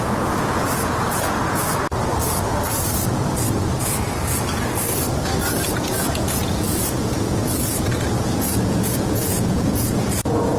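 Aerosol spray-paint can hissing in many short bursts, about two a second, as paint is sprayed in quick strokes, over a steady low background rumble.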